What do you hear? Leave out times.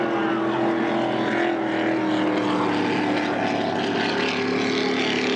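Racing powerboat engines running flat out, a steady drone of several overlapping engine tones whose pitch slowly wavers as the boats race past.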